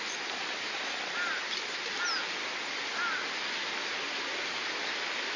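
Steady hiss of sea and wind at the water's edge, with a few short bird calls, about one, one and a half and two and a half seconds in.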